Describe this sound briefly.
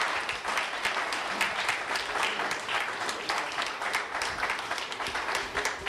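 Audience applauding with sustained clapping, which ends abruptly.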